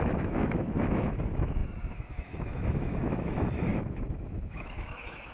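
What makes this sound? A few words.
wind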